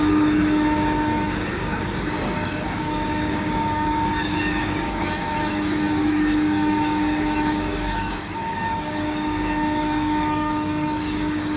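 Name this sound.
CNC router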